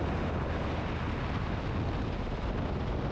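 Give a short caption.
Loud, steady roar of helicopter turbines and rotors on a carrier flight deck.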